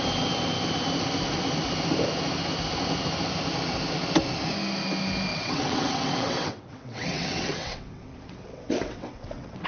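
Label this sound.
power drill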